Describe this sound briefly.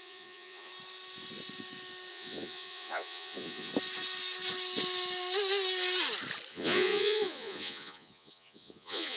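Electric motor of an FT007 RC speedboat whining at a steady pitch, growing louder as the boat comes closer across the water.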